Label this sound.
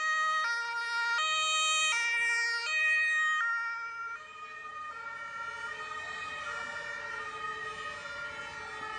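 siren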